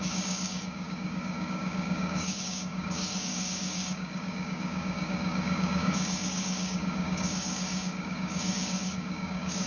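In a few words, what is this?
belt sander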